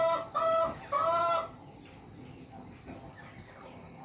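A rooster crowing: three pitched notes in the first second and a half, the last one longer and arched in pitch.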